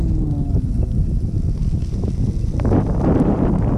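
Wind buffeting the microphone, a steady heavy rumble, with a brief noisier rush about three seconds in.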